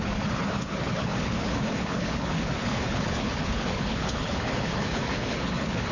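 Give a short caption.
Norfolk Southern freight train passing close by.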